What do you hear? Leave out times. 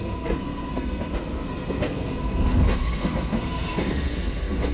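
R143 subway train running, heard from the open gap between two cars: constant rumble with rapid clicks over the rail joints, and wheels squealing in three separate spells. A heavy low thump comes late on.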